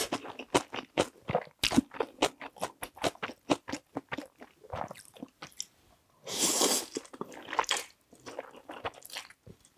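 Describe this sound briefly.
Close-miked eating of creamy Carbo Buldak stir-fried noodles: wet chewing with many small clicks and smacks.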